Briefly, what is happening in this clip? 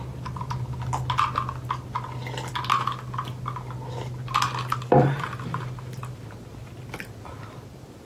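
Close mouth sounds of someone chewing food and sipping soda from a glass, with soft wet clicks.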